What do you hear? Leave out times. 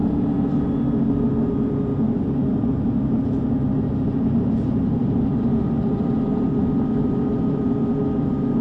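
MAN NG 323 (Lion's City G) articulated diesel city bus heard from inside the passenger cabin: engine and drivetrain running steadily, a low hum with a faint higher whine that shifts slightly in pitch now and then.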